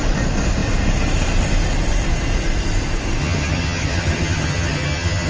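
Double-stack intermodal freight cars rolling past: a steady low rumble of steel wheels on the rails.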